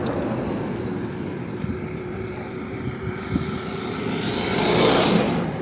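Engine hum from road traffic, with a motor vehicle passing close: its tyre and engine noise swells near the end and then fades.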